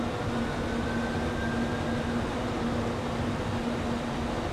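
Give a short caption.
Steady mechanical drone with a constant low hum, unchanging throughout.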